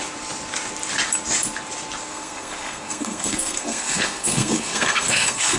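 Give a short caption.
Two dogs play-wrestling, giving short whimpers and yips among brief scuffling noises.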